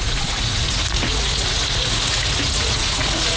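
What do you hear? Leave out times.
Flour-dredged pieces of meat sizzling and crackling as they shallow-fry in hot oil in a frying pan.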